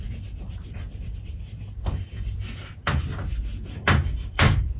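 Writing by hand on a board: a run of short, faint scratching strokes with a few sharper taps, the sharpest near the end.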